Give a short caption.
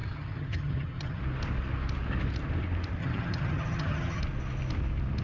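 Wind buffeting the microphone over mountain-bike riding noise on a rough track.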